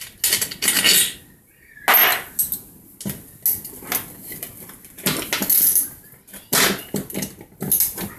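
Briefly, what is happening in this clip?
Chainsaw engine parts and metal hand tools clinking and knocking on a workbench during disassembly: many short, irregular clinks and clatters.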